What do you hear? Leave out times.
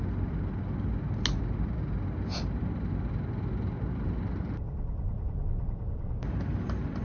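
Steady low background rumble, with scattered light clicks and taps from handling clear plastic clamshell food containers and wooden chopsticks.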